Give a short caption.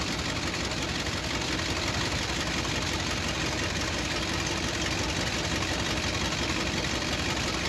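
Engine of a sand dredging pump running steadily, with the sand-and-water slurry splashing as it pours from the discharge pipe into the pit.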